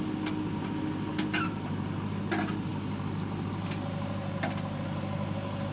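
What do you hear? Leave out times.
Diesel engine of a JCB 3DX backhoe loader running steadily at work.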